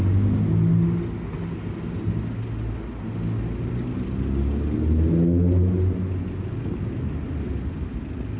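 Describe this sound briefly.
Road traffic at a junction: cars driving past with their engines making a steady low rumble.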